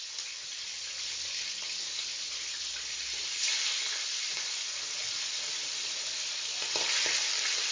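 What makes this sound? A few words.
frying food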